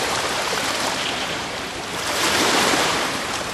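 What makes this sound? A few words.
background hiss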